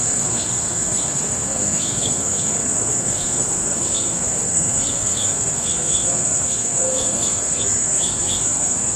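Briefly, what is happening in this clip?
Crickets' steady high-pitched trill.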